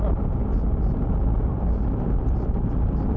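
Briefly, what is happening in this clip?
Steady road noise inside a car moving at motorway speed: tyres on the tarmac, engine and wind.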